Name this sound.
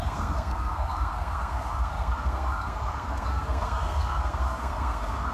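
siren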